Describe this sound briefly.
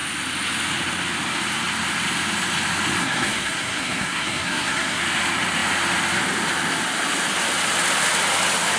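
John Deere 9510RT track tractor's diesel engine running steadily under load as it pulls a Great Plains Turbo Chopper vertical tillage tool through corn stubble.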